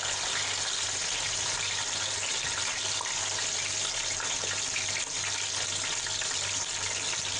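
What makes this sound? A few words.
frying food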